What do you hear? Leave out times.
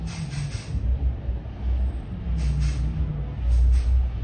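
Aerosol hairspray can spraying onto curled hair in about five short hissing bursts.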